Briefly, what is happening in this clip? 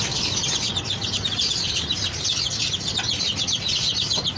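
Steady chorus of high-pitched chirping from many small birds, dense and unbroken throughout.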